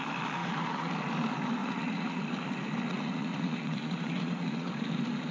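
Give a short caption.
OO gauge model train running along the track.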